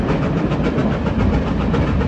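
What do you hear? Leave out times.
Steam locomotive pulling away with a train of coaches.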